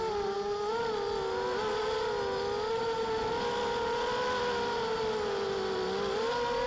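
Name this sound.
quadcopter motors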